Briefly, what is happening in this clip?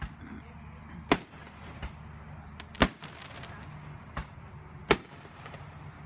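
Aerial fireworks shells bursting: about eight sharp bangs at uneven intervals, five of them much louder than the rest.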